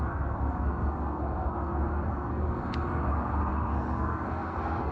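Steady outdoor background noise: a low, fluctuating rumble with a hiss above it, and a single short click about three seconds in.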